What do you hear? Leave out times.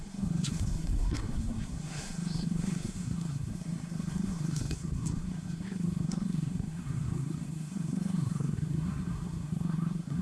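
A nursing mother cat purring steadily and close up, with faint rustles and small ticks now and then.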